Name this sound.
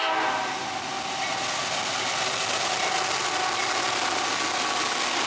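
freight train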